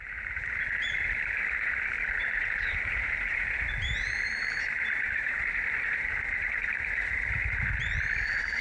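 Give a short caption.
Small songbirds giving scattered high, sweeping call notes over a steady, dense buzzing chorus of insects.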